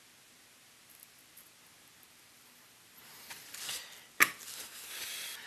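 Soldering iron working a solder joint on an RCA jack's brass terminal: a few faint ticks, then a soft hiss building from a little past halfway, with one sharp click near the end.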